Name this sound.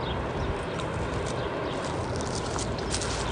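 ambient noise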